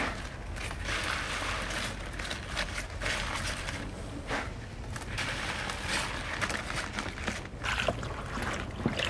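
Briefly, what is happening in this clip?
Water sloshing and trickling.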